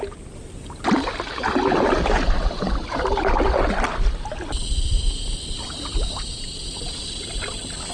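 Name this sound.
kayak paddle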